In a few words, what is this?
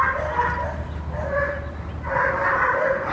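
dog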